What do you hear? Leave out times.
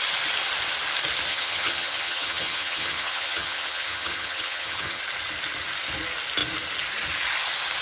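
Par-boiled meat pieces frying in hot oil in a metal kadai, a steady sizzle as the meat's water cooks off, easing a little over time. Occasional sharp clicks and scrapes come from a perforated metal spatula stirring against the pan.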